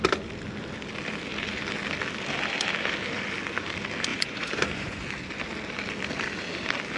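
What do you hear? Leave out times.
Mountain bike rolling along a trail.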